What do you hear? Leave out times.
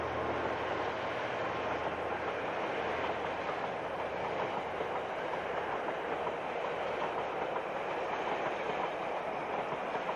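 Coal train passing.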